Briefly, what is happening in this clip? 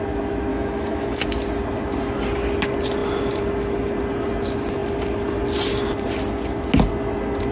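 Hands patting and pressing raw steaks on a plastic cutting board.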